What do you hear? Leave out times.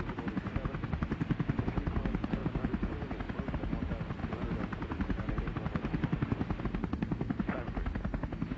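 Helicopter in flight: the rotor's rapid, even beat over a steady engine drone.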